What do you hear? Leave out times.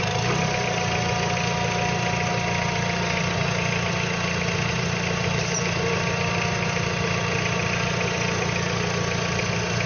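Modified off-road 4x4's engine idling steadily.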